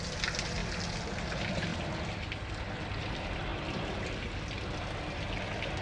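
Rinse water pouring steadily out of a tanker truck's open pipeline outlets and splashing onto the wet ground below, during the flushing of the tank's pipelines.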